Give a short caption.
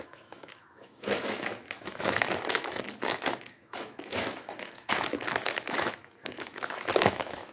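Plastic rice packets crinkling and rustling as they are handled close to the microphone, in irregular bursts.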